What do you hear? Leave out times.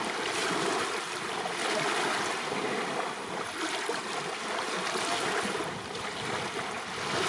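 Small waves breaking and washing up on a sandy shore at close range.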